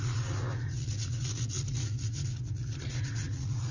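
Fingers rubbing a strip of homemade napkin washi tape down onto paper: a faint, dry rubbing with a few small scratchy ticks. A steady low hum runs underneath.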